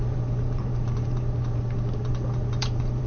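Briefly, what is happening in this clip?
Soft eating sounds of someone chewing juicy melon.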